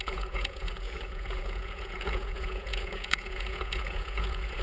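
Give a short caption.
Bicycle riding over a gravel carriage road, heard through a handlebar-mounted camera: a steady low rumble of wind and road vibration on the microphone, with scattered small knocks from bumps.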